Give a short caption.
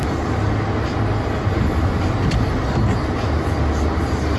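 Car driving at highway speed: a steady low rumble of road and engine noise, swelling and easing slowly, with a few faint clicks.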